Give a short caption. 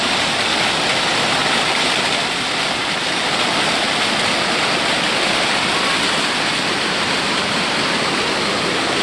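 Small stream tumbling fast down a steep rocky channel: a steady rush of white water.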